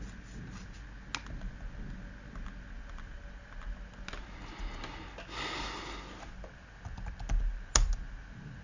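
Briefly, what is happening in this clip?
Typing on a computer keyboard.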